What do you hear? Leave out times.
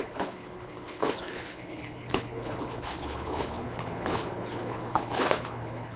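Box cutter slitting the plastic packing tape wrapped around a cardboard shipping box, with irregular crackles and scrapes of tape and plastic.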